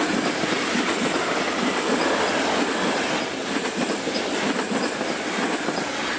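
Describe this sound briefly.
Passenger express hauled by a ZSSK class 383 Siemens Vectron electric locomotive passing close by: a loud, steady rolling rumble of wheels on rail.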